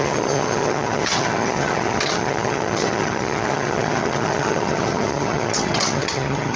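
A steady machine drone with a low hum, with a few sharp clicks scattered through it.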